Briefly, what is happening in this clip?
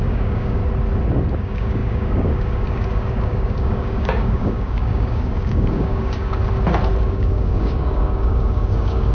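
Steady low rumble of a ship under way, its engines and machinery droning with a steady hum.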